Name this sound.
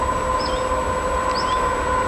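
bird, diesel locomotive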